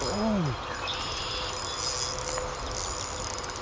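Small spinning reel working against a hooked rainbow trout that is fighting hard: a steady whir with faint clicking as the line is reeled and pulled. A short hummed 'mm' comes from the angler just after the start.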